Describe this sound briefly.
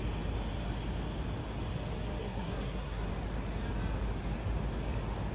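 Steady low rumble of a train standing at a station platform.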